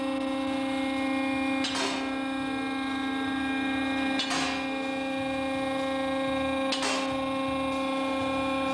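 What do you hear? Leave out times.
Electric workshop lift running after its 380-volt start button is pressed.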